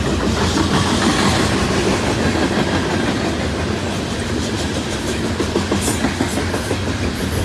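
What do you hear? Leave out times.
Loaded coal train cars rolling past.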